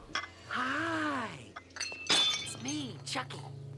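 A film scene's sound: a voice cries out, rising then falling in pitch for about a second, then a crash of breaking glass with clinking pieces a little after two seconds in, the loudest moment, followed by another short cry over a low steady hum.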